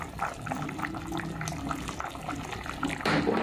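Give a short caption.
Pot of pork stew liquid simmering on a gas burner, a steady, dense bubbling and crackling.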